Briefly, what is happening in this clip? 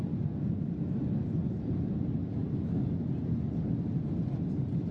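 Airbus A350-900 cabin in flight: the steady low rumble of its Rolls-Royce Trent XWB engines and the rush of air past the fuselage, heard from a window seat.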